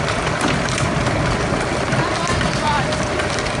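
Steady low rumble of a small open vehicle driving slowly on a gravel road, tyres crunching, with wind on the microphone. A voice says "thank" at the very end.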